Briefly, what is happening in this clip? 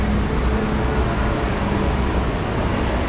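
Busy city street traffic: a steady low noise of passing and idling vehicles.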